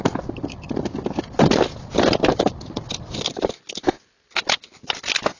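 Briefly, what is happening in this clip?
Hands working with tools, wires and small plastic parts on a workbench: irregular clicks, clacks and scrapes over a low steady background hum.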